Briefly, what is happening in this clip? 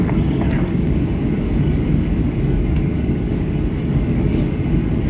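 Steady low roar inside a jet airliner's cabin, from the engines and the airflow past the fuselage, heard from a window seat over the wing as the aircraft descends through cloud.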